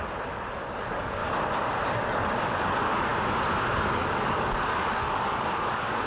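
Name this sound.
demolition explosion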